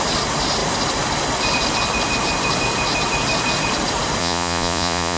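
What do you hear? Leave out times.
Four-cylinder gasoline engine idling while misfiring on one cylinder, the cause of its lost power and vibration.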